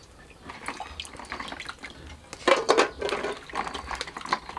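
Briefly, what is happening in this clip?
Water poured from a dipper and splashing in a plastic bowl as eggs are washed by hand.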